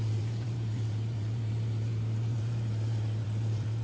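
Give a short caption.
Farm tractor engine running steadily while pulling a field cultivator through the soil, a deep, even drone.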